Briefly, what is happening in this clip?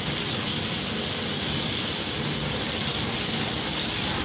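Salmon steak frying in oil in a cast-iron skillet: a steady, even sizzle.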